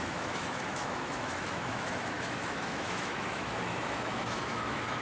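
Steady street traffic noise, an even wash of passing cars with no single vehicle standing out.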